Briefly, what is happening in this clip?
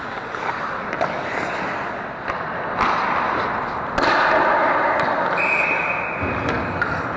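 Ice hockey play close to the goal: skate blades scraping and carving the ice in swells, with sharp knocks of sticks and puck against pads, ice and boards.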